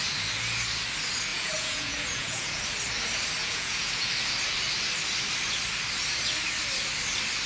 Rue des Prisons, Limoges, France - Starlings - étourneaux
Thousands of starlings gathering in the trees at night.
Un bon millier d'étourneaux se rassemblent dans les arbres.
Tech Note : Sony PCM-M10 internal microphones.